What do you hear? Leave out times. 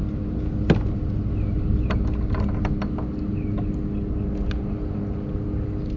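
Steady motor hum at one constant pitch over a low rumble, with scattered light clicks and taps.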